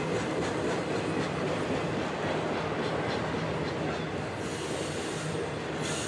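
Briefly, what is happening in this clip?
Intermodal freight cars loaded with containers and trailers rolling past with a steady rumble of steel wheels on rail.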